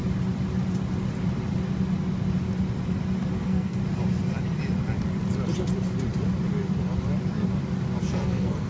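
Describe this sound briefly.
Steady low drone of an airliner cabin while taxiing, from the jet engines at low power and the cabin air system, with a constant hum running through it.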